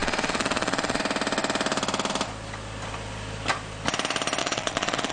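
Hydraulic breaker attachment on a tracked mini skid steer hammering rapidly into a concrete slab, over the machine's steady engine hum. The hammering stops for about a second and a half in the middle, leaving only the engine running, then starts again.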